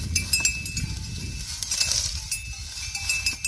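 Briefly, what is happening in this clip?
Young bullock grazing in dry grass: rustling and crunching as it pulls at the stalks, over a steady high thin tone.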